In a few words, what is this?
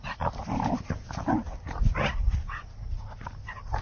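dog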